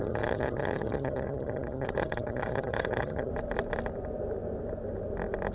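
Scooter running along the road, its small engine's steady drone mixed with wind rumbling and buffeting on the camera microphone.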